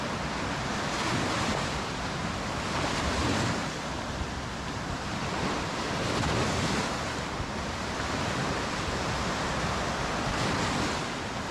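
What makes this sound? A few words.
sea waves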